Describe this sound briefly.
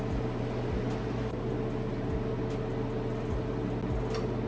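Steady hum and rushing noise of a running kitchen appliance with a low drone under it.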